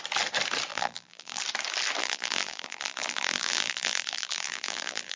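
Crinkling and rustling of packaging being opened: a small cardboard blind box pulled open, then a foil inner bag crinkled and worked open by hand. The crackling is dense and continuous, with a short lull about a second in.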